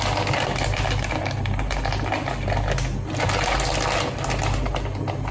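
Plastic frozen-food packaging crinkling and crackling in quick clicks as it is twisted and pulled at by hand to open it, in two spells with a short pause in between. The bag does not tear open.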